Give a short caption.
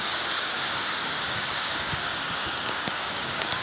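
Steady wash of small waves breaking on a sandy beach.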